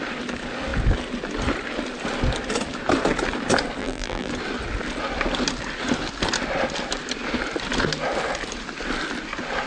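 Mountain bike rolling over a dirt and rock singletrack: a steady rush of tyre noise with frequent sharp knocks and rattles from the bike as it hits roots and rocks.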